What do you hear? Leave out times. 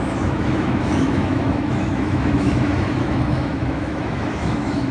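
Hong Kong MTR Tsuen Wan Line M-Train (Metro-Cammell EMU) heard from inside the passenger car while running.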